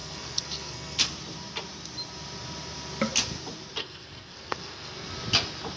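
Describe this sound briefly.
Okuma LS-30N NC lathe powered and running.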